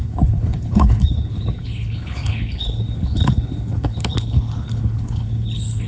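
Light scattered footsteps and scuffs on grit-strewn asphalt. A few short, high, thin chirps of a small bird come in from about a second in, over a steady low hum.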